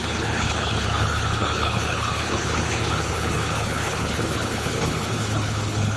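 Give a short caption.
Kubota M6040SU tractor's four-cylinder diesel engine running steadily under load as it pulls a rotary tiller through wet paddy mud.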